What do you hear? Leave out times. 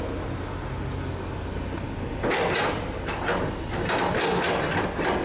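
Daewoo S300LC-V tracked excavator working: its diesel engine runs steadily under hydraulic load.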